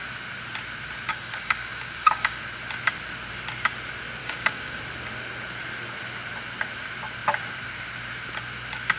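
Opened, failing hard drive spinning with a faint steady hum while its read/write head arm clicks irregularly, one or two clicks a second, as it is nudged by hand over the platter. The drive's head has already scratched the platter, a sign that the drive is dying.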